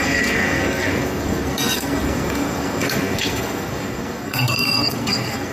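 Tableware clinking during a meal: a few sharp light clinks, then a short cluster near the end with a brief ringing tone, like utensils on a plate or glass.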